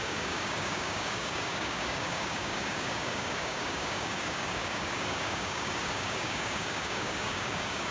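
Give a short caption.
Steady, unbroken rush of water from a rocky mountain stream and waterfall.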